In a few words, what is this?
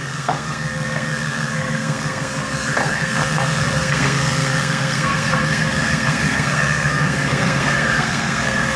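hair clippers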